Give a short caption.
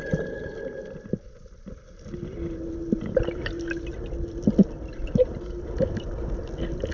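Underwater sound picked up by a diver's camera.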